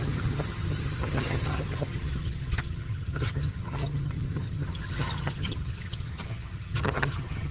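Steady low wind rumble on the microphone, with scattered light clicks and taps.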